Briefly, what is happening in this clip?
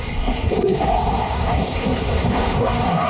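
Honeybees buzzing close by.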